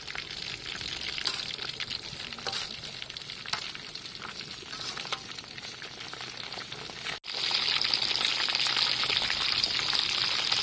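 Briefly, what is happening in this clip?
Bread-crumbed chicken drumsticks deep-frying in hot oil in a steel pan.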